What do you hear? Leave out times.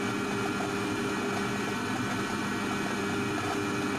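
Steady machine-like hum with several held tones over an even hiss, unchanging.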